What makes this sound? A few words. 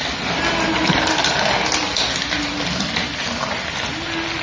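rain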